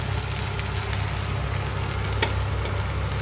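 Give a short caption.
Rice and shrimp frying in a stainless steel pot, stirred with a wooden spatula: a steady sizzle with scraping and scattered ticks.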